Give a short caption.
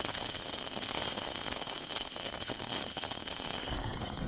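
Ground fountain firework spraying sparks with a crackling hiss.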